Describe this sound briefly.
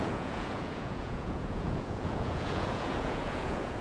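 Ocean surf breaking on a beach.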